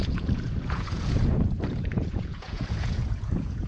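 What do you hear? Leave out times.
Wind buffeting the microphone in an uneven low rumble, over water sloshing and splashing around a rubber dinghy's hull.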